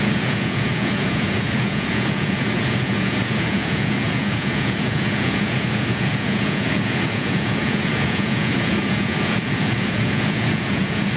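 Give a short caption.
Inside the passenger cabin of a Boeing 787-8 in flight: the steady low drone of its Rolls-Royce Trent 1000 engines mixed with the rush of air past the fuselage, even and unchanging.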